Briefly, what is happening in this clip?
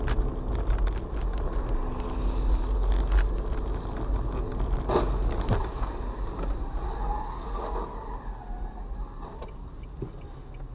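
Car driving, heard from inside the cabin through a dash camera.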